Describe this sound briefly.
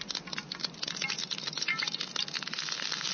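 Sunflower oil heating in a frying pan over a wood campfire, crackling as a dense, irregular run of sharp little pops: the oil is hot enough to start frying.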